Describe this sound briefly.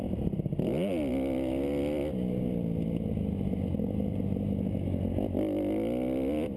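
Big-bore-kitted Honda CRF150RB four-stroke single-cylinder motocross engine, ridden hard and revving up and falling back again and again, heard from the rider's helmet.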